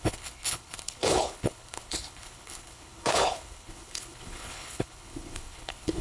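A screwdriver struck hard against the face of a loose laptop LCD panel twice, two sharp cracks about two seconds apart, with a few faint clicks near the end.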